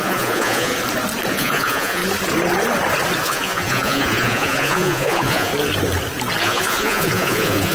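Sea canoe being paddled, with a few light splashes of the paddle in the water, under faint chatter of people's voices.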